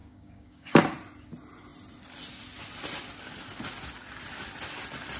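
A single sharp knock about half a second in, then aluminium foil crinkling and rustling steadily as it is lifted, folded and scrunched into a parcel around a buttered mushroom.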